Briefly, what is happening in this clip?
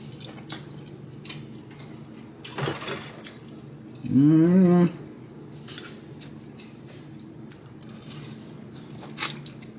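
Metal fork clinking and scraping on a ceramic plate, a few scattered clicks.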